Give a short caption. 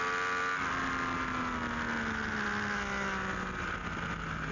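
Yamaha YZF-R1 crossplane inline-four engine under hard acceleration, heard from on board.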